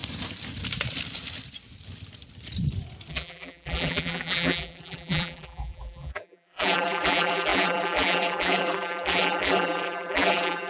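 Scuffling and knocks of a mountain bike and rider going down on a forest floor. About six and a half seconds in, after a brief silence, a loud rapid string of gunshots begins, about two or three a second, each with a short echo.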